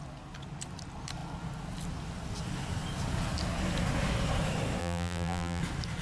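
A motor vehicle passing on a nearby road, its low rumble growing louder to a peak about halfway through and then fading, with a few small clicks of eating by hand.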